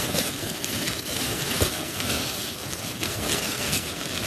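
Plastic packaging crinkling and rustling as it is handled, with irregular small crackles.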